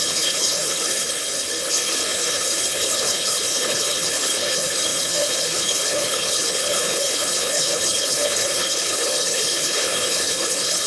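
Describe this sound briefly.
Mazak Variaxis i-700 five-axis machining centre thread milling a metal boss: a steady hiss of the spinning cutter and coolant spray, with several steady whining tones running through it.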